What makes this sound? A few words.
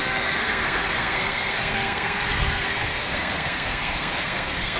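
drone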